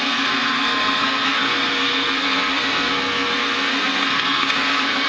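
Steady hum and whir of a powered-up HH Roberts 14x40 CNC lathe standing idle, with a faint click near the end.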